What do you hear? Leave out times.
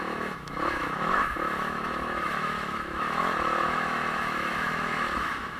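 Off-road motorcycle engine revving up and down with the throttle while riding over rough desert ground, picked up by a helmet camera, with scraping and rattling over the bumps.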